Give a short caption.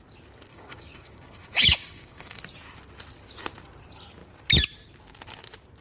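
Indian ringneck and Alexandrine parakeets tearing at cardboard on a wire cage.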